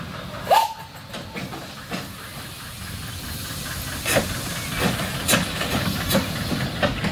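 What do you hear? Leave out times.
Henschel Monta narrow-gauge steam locomotive moving slowly, with scattered knocks and clanks from its running gear and wheels on the track.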